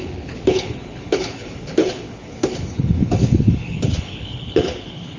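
JCB backhoe loader heard from its cab: a steady low engine rumble with a sharp click repeating evenly, about three every two seconds. The rumble swells louder for about a second, about three seconds in.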